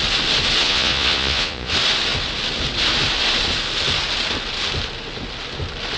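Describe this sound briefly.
Hurricane wind with driving rain, gusts buffeting the microphone.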